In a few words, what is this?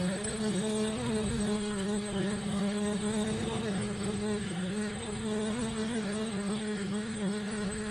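drone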